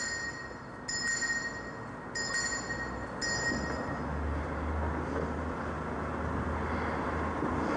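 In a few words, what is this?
bell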